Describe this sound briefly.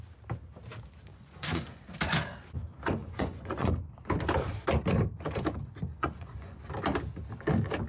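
Hard plastic rear interior trim panels of a Honda CRX being handled and pressed into place against the bare metal body: a long run of irregular knocks, clicks and thunks as the panels are positioned and seated.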